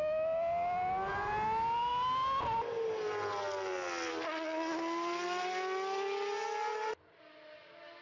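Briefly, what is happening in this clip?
Formula 1 car engine at high revs, its pitch climbing steadily through each gear and dropping sharply at the upshifts. After an abrupt cut, the car is heard from trackside, growing louder and rising in pitch to its loudest as it passes close.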